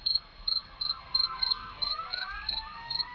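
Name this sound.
crickets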